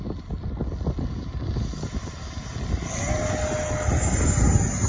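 The 80mm electric ducted fan of a Freewing Avanti S RC jet running at high power on its takeoff roll: a rushing roar over a heavy low rumble, with a high fan whine coming in about three seconds in as the sound grows louder.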